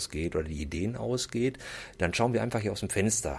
St. Barbara-Klinik Hamm-Heessen, Am Heessener Wald, Hamm, Germany - Ralf Grote - radio at the edge of the forest...
We are with Ralf Grote, behind a window of the “St Barbara Hospital”… or better, one of the large windows of a Radio studio of the “Bürgerfunk” (community radio) of the city. What makes this place so special that Ralf can be found here, often on several evening of the week, after work, making radio. Ralf beginning to tell, and opens the window to the forest…
The “Radio Runde Hamm” (RRH) is an open studio, where residents can come to make Radio programmes, or learn how to do it. A group of radio-enthusiasts between 17 and 70 years old is “running the show”, assisting and training new-comers. Ralf Grote is part of this since 1999, today he’s the studio manager…
Wir stehen mit Ralf Grote an einem Fenster der “Barbaraklinik” … oder besser, des Studios der Radio Runde Hamm. Was macht diesen Ort so besonders, dass Ralf hier mehrmals in der Woche abends, nach getaner Arbeit noch hier zu finden ist…? Ralf erzählt und öffnet das Fenster zum Wald….